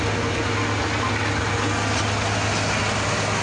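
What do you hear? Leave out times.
Laverda 3890 combine harvester's diesel engine running steadily, heard from inside the cab as a constant low hum.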